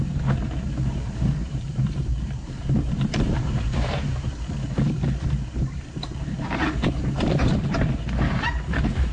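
Mountain bike ridden along a forest trail: tyres rolling over dirt and rocks with a steady low rumble and the bike rattling, and a run of knocks and clatters over the last few seconds as the trail turns rocky.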